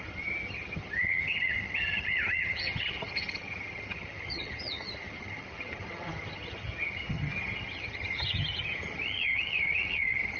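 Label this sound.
bird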